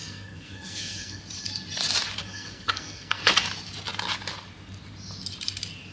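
Paper rustling from a spiral-bound notebook being handled and its pages turned, in a string of short soft rustles with a few sharp clicks near the middle.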